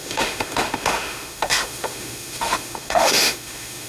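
Metal kitchen utensils clinking against a skillet and serving ware: several sharp taps in the first second and a half, then a short scraping rustle about three seconds in.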